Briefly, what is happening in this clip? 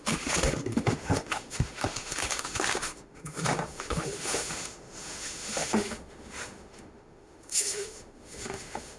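Enamel teapot being unpacked and handled: irregular rustling of its wrapping with knocks and clinks of the enamel body, lid and metal handle.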